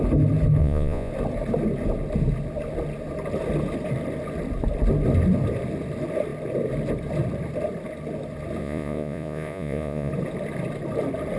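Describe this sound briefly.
Muffled underwater noise heard through a GoPro's waterproof housing: a steady low rumble of moving water, with a few dull knocks.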